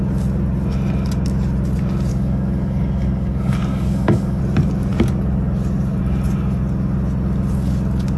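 A steady low hum with three light taps about halfway through, the first the sharpest.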